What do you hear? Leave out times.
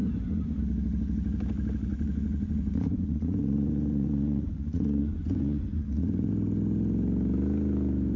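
Off-road vehicle engine running under changing throttle, its revs climbing and dropping again and again as it is ridden.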